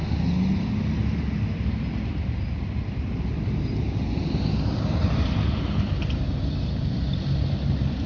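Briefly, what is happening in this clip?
Road traffic.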